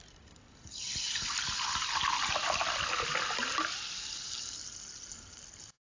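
Water poured into a glass: a splashing stream starts about half a second in, with sharp drips and splashes, and fades away over the last two seconds.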